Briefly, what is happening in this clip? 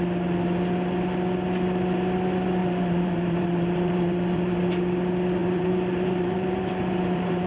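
Sakpattana KM-D No.2 combine harvester running steadily while cutting lodged rice: its 220 hp turbo diesel engine and threshing machinery give a loud, even drone that dips slightly in pitch a few times as the load changes.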